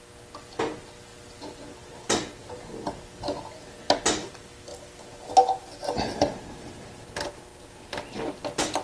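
Irregular small clicks and handling noises of hands pushing wire connectors onto the terminals of a motorcycle fuel sending unit.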